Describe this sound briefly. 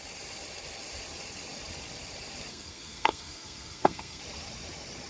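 Wooden pestle knocking in a clay mortar.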